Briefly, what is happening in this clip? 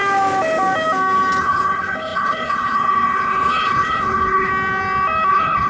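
Iveco Stralis AF190S40 fire engine approaching and passing.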